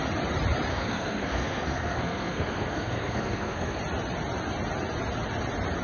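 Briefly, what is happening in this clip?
Steady rushing of a river in flood, its swollen muddy water running fast just below.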